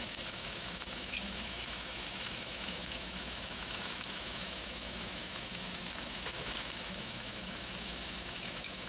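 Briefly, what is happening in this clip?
Pork belly sizzling steadily on a charcoal-heated grill plate as its fat renders, with a few faint clicks.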